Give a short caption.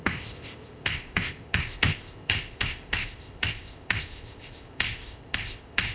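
Chalk writing on a chalkboard.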